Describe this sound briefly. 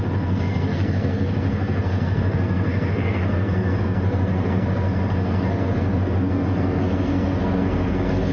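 Pacific National XR and BL class diesel locomotives hauling a loaded grain train: a steady engine drone with a constant high whine.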